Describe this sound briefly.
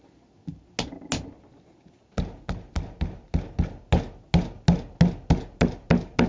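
A few knocks.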